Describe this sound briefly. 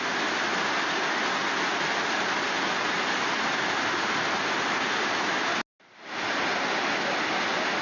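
Waterfalls rushing down over sandstone ledges: a steady, loud rush of white water.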